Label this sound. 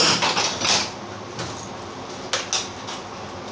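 cordless drill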